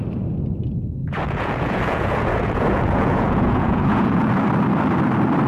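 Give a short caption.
Explosion sound for a nuclear blast.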